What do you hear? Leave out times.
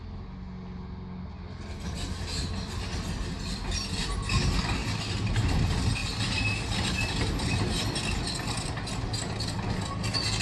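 Liebherr crawler excavator's diesel engine running steadily while it demolishes brick masonry.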